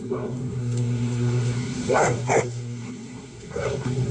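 A dog barking in short barks, the loudest two close together about two seconds in, over the steady hum of a running lawnmower engine.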